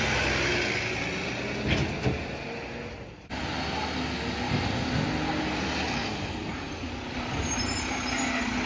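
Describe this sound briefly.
Mack LEU garbage truck with a Labrie Helping Hand automated side-loader arm working: a steady hydraulic and engine whine while the arm lifts and dumps recycling carts. Sharp hisses and bangs come a few times as the air brakes release and the carts empty.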